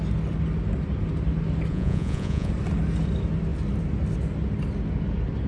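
Steady low machine hum, even in level throughout.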